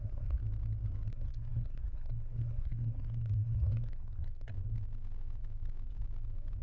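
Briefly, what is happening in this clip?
Car driving, heard from inside the cabin.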